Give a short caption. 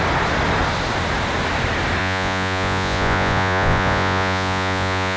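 Steady rush of airflow buffeting the microphone of a camera mounted on the tail of an electric Sonex Xenos airplane in cruise flight, with a low steady hum underneath from the electric motor and propeller.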